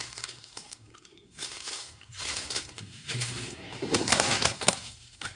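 Small plastic zip bags of diamond-painting drills crinkling as they are handled and laid down, in irregular bursts that grow louder about four seconds in.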